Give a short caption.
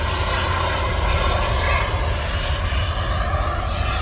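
Small turbine engine of an Aerofoam T-45 model jet in flight overhead: a steady whine made of several stacked tones that slowly falls in pitch.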